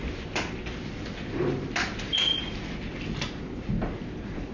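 A few sharp clicks and light knocks from objects being handled, with one short high-pitched tone about two and a half seconds in.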